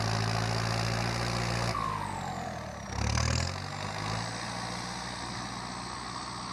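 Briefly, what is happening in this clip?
Kubota tractor's diesel engine with a modified loud exhaust pipe, working as the tractor pushes soil with its front blade.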